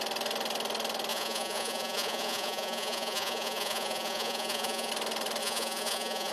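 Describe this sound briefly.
8mm film projector running with a steady whir of motor and mechanism, unchanging throughout.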